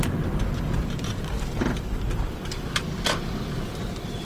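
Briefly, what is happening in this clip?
Car engine and road noise heard from inside the cabin while driving along a city street.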